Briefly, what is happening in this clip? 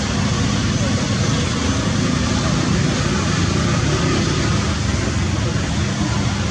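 Steady outdoor background noise like distant road traffic.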